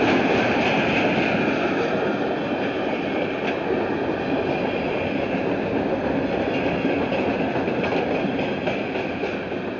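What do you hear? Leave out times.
Loaded freight train of tank cars rolling past at close range: steady rumble and rattle of the cars, with wheel clicks over the rail joints.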